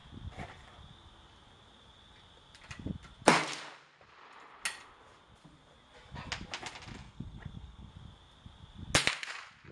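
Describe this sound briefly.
.22 rimfire gunshots.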